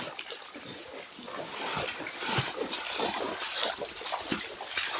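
People wading through shallow water, each step a splash and slosh in an uneven run that grows louder about two seconds in.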